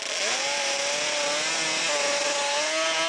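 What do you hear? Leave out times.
Drag-racing ATV engines revving hard at the starting line.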